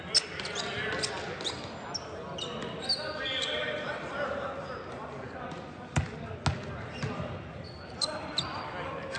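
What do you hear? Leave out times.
Volleyball rally on a hardwood gym court: sharp smacks of the ball being hit and landing, with players shouting and calling to each other in the echoing hall.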